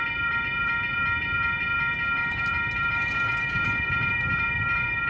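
Railroad grade crossing bell ringing steadily, about three strikes a second, as the crossing gates lower: the crossing signal has been activated by an approaching train.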